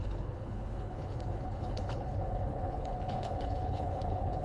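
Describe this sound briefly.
Footsteps crunching on leaf litter and twigs on a forest floor.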